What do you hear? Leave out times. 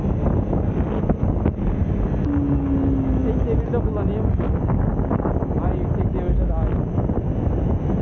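Wind buffeting the microphone over a motorcycle engine running at road speed during a ride in the rain, a steady rushing noise with no break.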